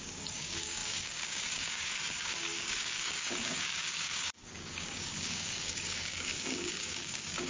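Water added to onions and spices frying in hot oil in a karahi, setting off a loud, steady sizzle that starts about half a second in. The sizzle drops out for an instant about four and a half seconds in and resumes, and a spoon stirs through the pan near the end.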